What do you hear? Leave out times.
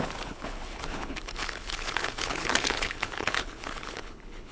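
White wrapping paper being crumpled and crinkled by hand as a gift is unwrapped.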